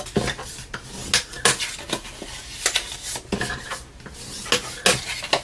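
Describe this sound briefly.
Brown cardstock being folded along its score lines and creased with a bone folder: irregular paper crackles and scrapes.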